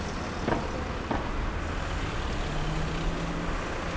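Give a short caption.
Street traffic.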